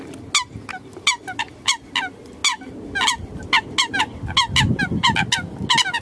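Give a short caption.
Coots calling.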